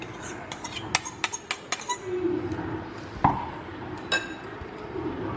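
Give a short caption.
Metal fork clinking and scraping against a glass bowl in quick, irregular clinks while mashing boiled potatoes and mixing in a filling.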